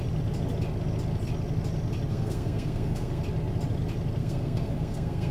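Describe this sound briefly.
Isuzu Erga Mio city bus's diesel engine running at low speed, heard from inside the cabin.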